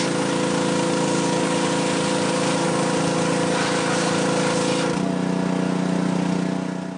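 Pressure washer spraying a jet of water under a car: a steady hiss over the hum of the machine's motor and pump. About five seconds in, the spray stops and the machine runs on at a lower tone, then fades out near the end.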